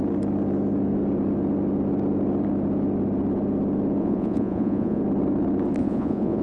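Boat engine running at a steady pace, an even, loud drone with no change in speed. Three faint ticks come through over it.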